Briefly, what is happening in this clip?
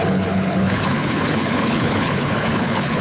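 Diesel engine of a Kubota DC-70 rice combine harvester running steadily at constant speed.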